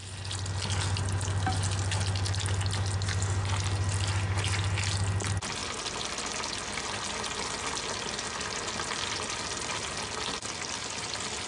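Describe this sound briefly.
Pork belly, bean sprouts and spicy red sauce sizzling and bubbling in a cast-iron pot, with many small crackles.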